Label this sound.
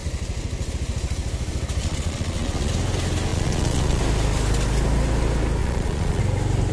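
motorcycle engine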